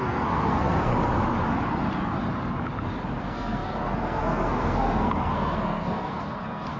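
Road traffic: cars passing on a road, a steady rush of tyre and engine noise that swells twice and then eases off.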